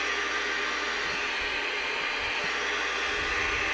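CB radio receiver hiss: steady open-squelch static from the radio's loudspeaker with the volume turned up. The louder audio makes the radio draw more current, about 0.45 A on the meter instead of 0.34 A.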